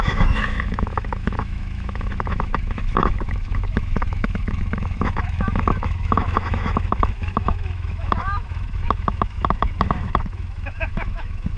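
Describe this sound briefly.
Polaris RZR side-by-side engine pulling through the river and up the bank.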